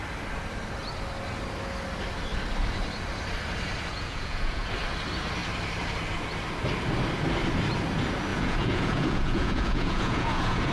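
Steam locomotive and its train approaching slowly: a low rumble that grows louder about halfway through and swells most about three-quarters of the way in, with faint clicks of wheels on the rails.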